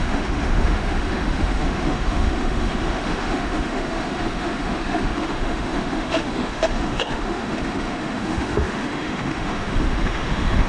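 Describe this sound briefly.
Steady rushing noise of heavy rain.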